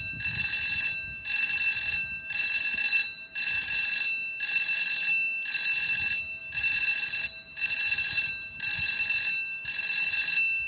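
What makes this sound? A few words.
level crossing bell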